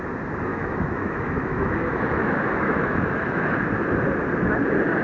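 Wind blowing across the microphone, a steady rushing noise.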